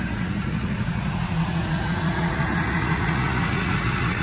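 Straight-piped LBZ Duramax 6.6-litre V8 turbodiesel in a 2007 Chevrolet Silverado 2500HD idling steadily.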